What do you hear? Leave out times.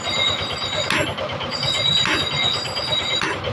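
Hammer blows forging a hatchet head held in tongs on a steel block anvil, each strike ringing.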